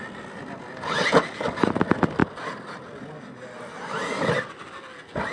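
RC monster truck's motor whining as it revs up and drops back twice, with a rapid run of sharp clattering knocks about one and a half seconds in.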